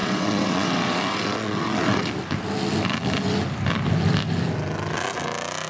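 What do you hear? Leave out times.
Mega truck's engine revving hard as it churns through a mud bog on spinning tires.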